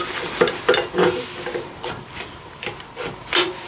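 A one-handed quick clamp being worked tight against a brake master cylinder held in a bench vise: a scatter of short clicks and knocks from the clamp and metal parts, the loudest about three and a half seconds in.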